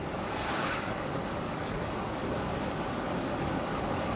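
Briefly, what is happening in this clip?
Road and engine noise of a moving vehicle heard from inside the cabin, a steady rumble with tyre noise.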